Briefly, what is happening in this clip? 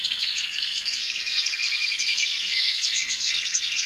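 A roomful of canaries chirping and singing together, a dense, unbroken chorus of high trills and chirps with short held whistled notes mixed in.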